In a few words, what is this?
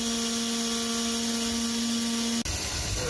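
oscillating knife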